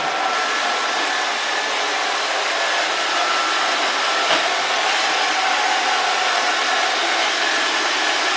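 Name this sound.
robot vacuum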